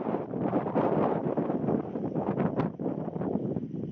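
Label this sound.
truck engine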